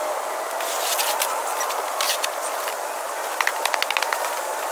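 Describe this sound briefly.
Steady outdoor hiss.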